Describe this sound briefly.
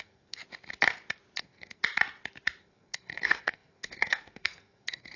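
A hooked-blade hand deburring tool scraping along the cut edge of an aluminum panel, shaving off laser-cutting slag and burr.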